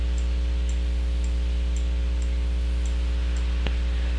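Steady low electrical hum with faint, evenly spaced ticks about twice a second. Near the end comes a single sharp click, which fits a mouse click on the software's jog button.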